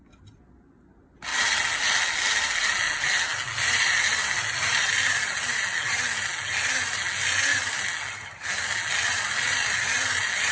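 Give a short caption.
Electric hand blender with a whisk attachment whipping a thick butter-and-oil mixture in a plastic bowl.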